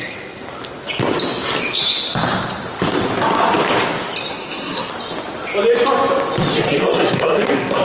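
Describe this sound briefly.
Futsal being played in an indoor sports hall: repeated sharp strikes of the ball being kicked and bouncing on the court, with players calling and shouting to each other.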